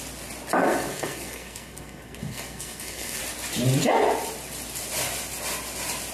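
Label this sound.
dog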